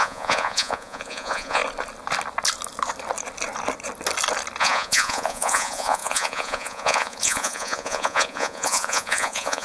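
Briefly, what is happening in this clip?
Meat sizzling in a hot pan, a steady hiss that stops abruptly. After a short lull come close-miked eating sounds: biting and chewing grilled marinated meat in quick wet clicks and crunches.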